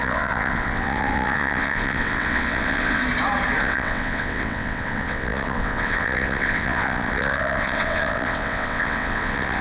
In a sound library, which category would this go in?
Soundscapes > Nature